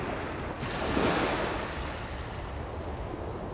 At the beach, Sound of the waves
Zoom H2n MS+XY